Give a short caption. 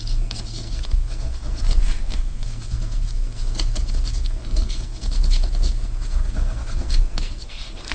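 Tim Holtz watercolor pencil scratching quietly in short, irregular strokes over the raised areas of an embossed watercolor-paper panel.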